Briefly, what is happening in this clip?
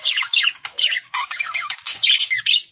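A flock of budgerigars chattering: many quick, high chirps and squawks overlapping without a break, with a few dull knocks now and then.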